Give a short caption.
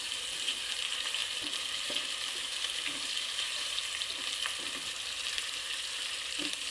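Shrimp and garlic sizzling in hot oil in an enamel-coated pot, with a steady frying hiss.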